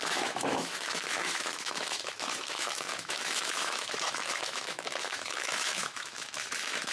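A thin metallic foil blind bag crinkles and crackles as hands pull it from its cardboard box and open it, giving a dense stream of small rustles and crackles.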